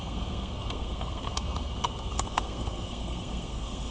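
A handful of light plastic clicks and rattles as the lid of a plastic milk crate is lifted and the small items inside are handled, mostly in the first half. A steady low rumble runs underneath.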